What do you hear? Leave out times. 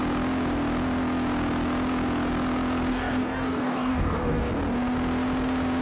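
Engine of a handlebar-steered off-road vehicle running loud and steady while riding a sandy trail.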